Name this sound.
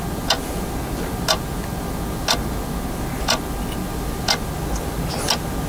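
clock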